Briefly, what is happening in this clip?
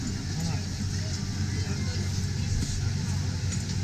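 Low steady hum of a Boeing 737-800 cabin at the gate during boarding.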